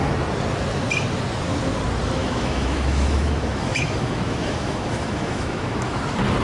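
City street traffic noise: a steady wash of passing vehicles, with a low rumble about halfway through and two short high chirps. Near the end a louder engine hum sets in, from a city bus.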